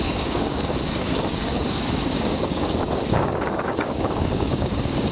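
F4U-1D Corsair's Pratt & Whitney R-2800 radial engine running as the fighter taxis away, its propeller turning. Heavy wind buffets the microphone throughout.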